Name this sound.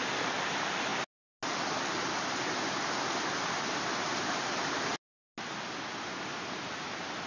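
stream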